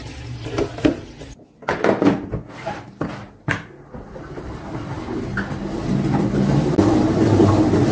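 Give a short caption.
Kitchen tap running onto fresh parsley, mint and dill in a bowl while hands rinse the herbs.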